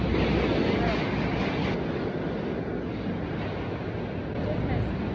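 Subway train noise in an underground station: a loud, steady noise that starts suddenly and holds without a break.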